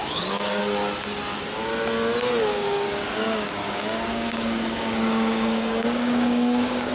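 Edge 540T radio-controlled aerobatic model plane flying, its motor and propeller making a steady pitched drone. The pitch rises about half a second in as the throttle opens, then wavers as the plane manoeuvres.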